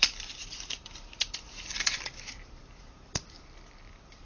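Hands handling lipstick packaging, with cardboard and wrapping rustling and crinkling and several sharp clicks. The sharpest click comes about three and a half seconds in.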